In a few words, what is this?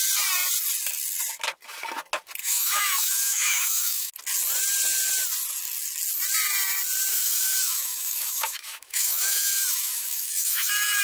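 wood rubbing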